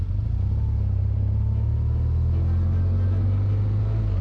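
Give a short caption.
Motorcycle engine running at low speed as the bike rides off, heard from a camera on the bike.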